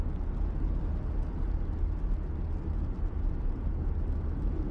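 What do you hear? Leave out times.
Steady low rumble of a car driving in the rain, heard from inside the cabin: tyre and road noise on wet pavement, even throughout with no distinct events.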